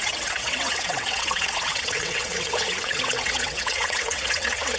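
Mountain stream water flowing steadily, with a gurgling burble under the rush.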